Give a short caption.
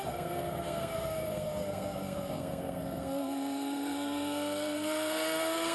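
V8 race car engine running at high, fairly steady revs.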